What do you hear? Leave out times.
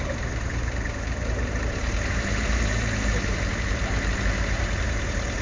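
Engines of a military Land Rover and a tank running as both drive slowly toward and past the listener.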